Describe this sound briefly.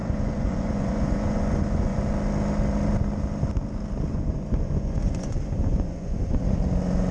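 Motorcycle engine running under way with wind rushing over the microphone; the engine note changes pitch a few times.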